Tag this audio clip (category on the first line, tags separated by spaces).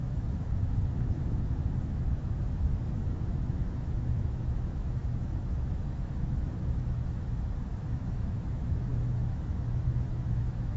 Soundscapes > Nature
artistic-intervention modified-soundscape nature phenological-recording raspberry-pi sound-installation weather-data